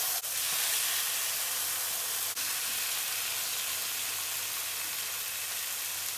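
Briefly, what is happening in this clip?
Marinated chicken thigh pieces sizzling loudly as they fry skin side down in a hot frying pan.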